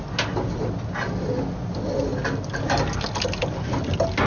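A saucy ground-beef and tomato mixture pouring and sliding from a skillet into an enamel stockpot of drained noodles, with a few sharp knocks of metal against metal as the pan is tipped against the pot.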